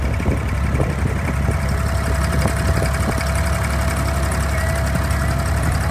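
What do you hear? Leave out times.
Steady drone of a traditional wooden ferry boat's (abra's) diesel engine, running at an even pace with a low hum and a steady whine, plus scattered light knocks.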